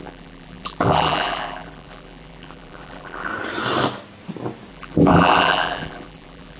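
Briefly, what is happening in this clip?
Noisy sips of tea from a ceramic mug with breathy exhalations between them, four in all.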